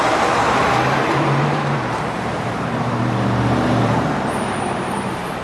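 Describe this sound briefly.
Road traffic: diesel truck engines and tyres running past, a heavy fire engine among them, with no siren sounding.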